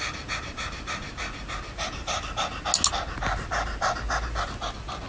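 An orange tabby cat panting open-mouthed: soft, rapid breaths at about five a second. Two sharp clicks come close together about three seconds in.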